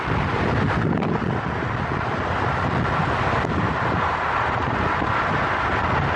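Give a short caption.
Highway driving noise from a moving car: a steady rush of tyre, road and wind noise with frequent short crackles on the microphone.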